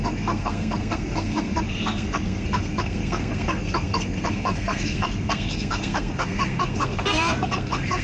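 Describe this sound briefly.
Chickens clucking in runs of short, quickly repeated notes.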